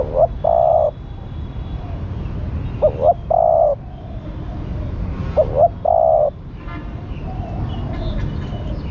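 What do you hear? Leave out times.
Female spotted dove cooing.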